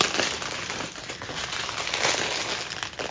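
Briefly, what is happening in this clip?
Small plastic zip bags of diamond-painting drills crinkling and rustling as they are handled and sorted, in irregular bursts.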